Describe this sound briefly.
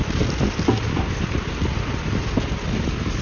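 Thin plastic fish bag rustling and crinkling as it is handled and opened by hand, over a steady low rumble of wind noise on the microphone.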